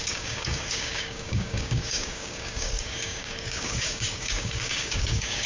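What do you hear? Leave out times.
Chinese Crested, Pekingese and Fox Terrier mix puppies scrabbling and nuzzling under an adult dog: a busy run of small clicks, scratches and patter of paws and claws on a wooden floor, with a few soft bumps.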